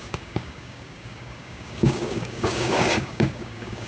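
Hands turning over and handling a small hard cardboard card box: soft rubbing and scraping with a few light clicks and knocks, the two clearest about two and three and a half seconds in.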